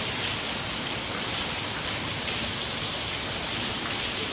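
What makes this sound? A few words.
rain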